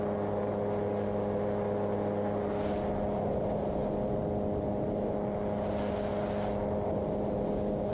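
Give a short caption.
Paramotor's two-stroke engine and propeller running at a steady cruise throttle, a constant, unchanging drone. Short hisses come and go several times over it.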